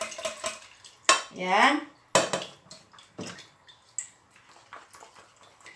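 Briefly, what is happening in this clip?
Chicken stock poured from a pot through a plastic colander into a steel stock pot.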